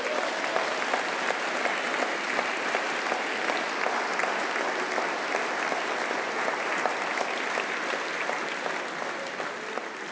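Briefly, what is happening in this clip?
A large audience applauding after a speech.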